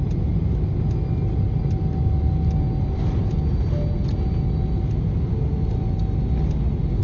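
Steady low rumble of cabin noise inside a Boeing 777-300ER airliner, with a faint steady hum above it.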